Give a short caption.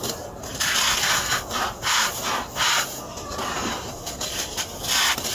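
Hands working fine gray sand: scooping it up, crumbling damp clumps and letting the grains pour from the fists. It is heard as a run of short, irregular gritty rustles.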